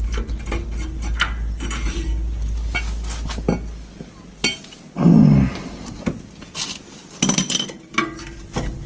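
Metal clinks and scrapes as rear disc-brake parts of a Toyota Prado are handled: the caliper is lifted off the rotor, then the rotor is gripped. Sharp clinks come throughout, with a cluster of louder ones about seven and a half seconds in.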